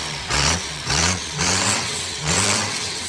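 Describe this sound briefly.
Cummins 5.9 L inline-six turbo-diesel of a 2nd-gen Dodge Ram dually starting up and being revved.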